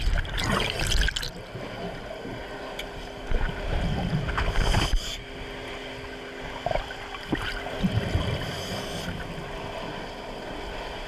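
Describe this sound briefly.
Underwater sound through a camera housing.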